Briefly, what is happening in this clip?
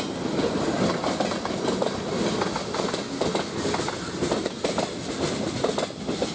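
Diesel locomotive air horn sounding two long blasts.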